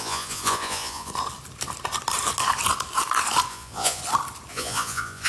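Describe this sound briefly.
A few sharp clicks and pops as a plastic slime container is squeezed and opened.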